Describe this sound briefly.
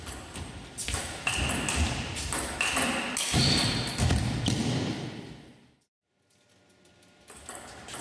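Table tennis rallies: the ball clicks in quick succession off the bats and the table, in two separate rallies with a brief silence between them.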